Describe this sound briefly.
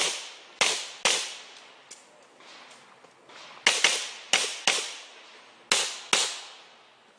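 Pistol shots fired in quick pairs, about a dozen in all, each with a short echoing tail.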